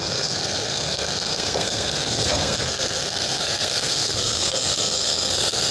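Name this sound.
frying food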